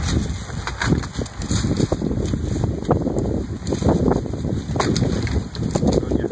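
Dry sticks, burnt bark and leaf litter crackling and rustling under hands, hooves and boots as the sheep is pulled free and scrambles away. Wind is rumbling on the microphone throughout.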